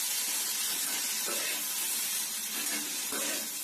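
Poha frying in a steel pan on a gas stove: a steady sizzle as it is stirred with a steel spatula, with a few short scrapes and taps of the spatula against the pan.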